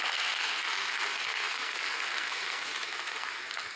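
Audience applause that slowly dies away.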